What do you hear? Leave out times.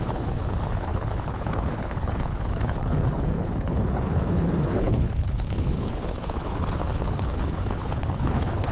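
Airflow buffeting the microphone of a helmet-mounted camera during parachute canopy flight.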